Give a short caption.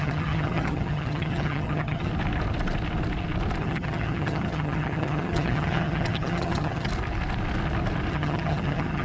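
Sunn enduro mountain bike rolling down a loose gravel track: the tyres crunch and crackle steadily over the stones, with many small clicks and rattles from the bike over a low rumble.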